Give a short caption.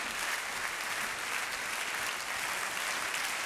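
A concert-hall audience applauding steadily, dense clapping throughout.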